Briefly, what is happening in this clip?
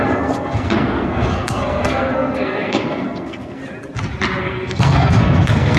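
Voices echoing in a large sports hall, broken by sudden thuds of a cricket ball bouncing on the hard floor and being caught.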